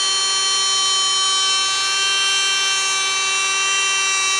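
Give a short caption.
Kobalt KDG 124B-03 die grinder running free at high speed with no load, a steady high-pitched whine.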